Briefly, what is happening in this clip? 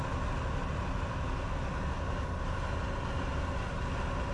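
Semi truck driving, a steady low rumble of engine and road noise that stays even throughout.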